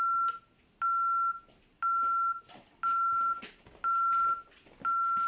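Alarm keypad of an ADT Safewatch Pro 3000 (Ademco Vista) panel sounding its exit-delay warning after being armed away: a steady, single-pitched beep about half a second long, repeated once a second, six times.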